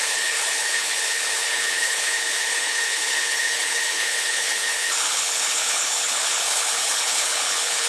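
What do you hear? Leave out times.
Magnetic drill's motor running steadily under load as its bit cuts a hole through steel plate, a loud, even whine.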